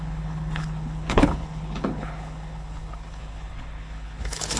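Kei truck's engine idling steadily, with a knock about one and a half seconds in and a rattle of clicks ending in a clunk near the end as the truck's door is worked.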